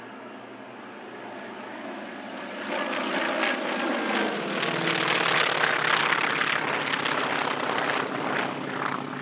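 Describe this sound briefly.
Two North American T-28 Trojans' radial engines and propellers droning overhead in a formation pass.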